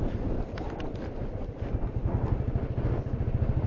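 Motorcycle engine running with a steady, fast low beat as the bike rides along a gravel track, with a few sharp ticks about a second in.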